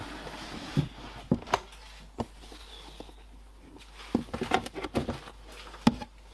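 Handling noise from a plastic snake-rack tub: scraping, then a series of separate knocks and taps as a black plastic hide is lifted out by hand.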